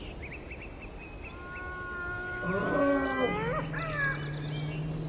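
Wild animal calls, bird-like: a run of short chirps, then several long whistling calls that glide upward and overlap. A low steady hum comes in about three seconds in.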